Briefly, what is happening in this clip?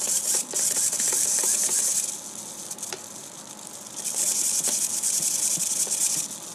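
Hobby micro servo jittering and vibrating noisily in spurts, its small motor and plastic gears chattering.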